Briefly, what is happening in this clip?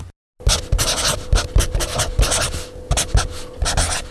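Pen scratching on paper in quick strokes, in several spells broken by brief pauses, like writing out a heading by hand.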